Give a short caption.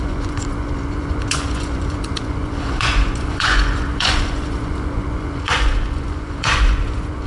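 Firewood being chopped.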